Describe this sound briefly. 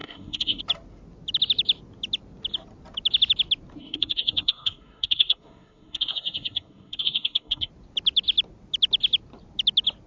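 European greenfinch singing.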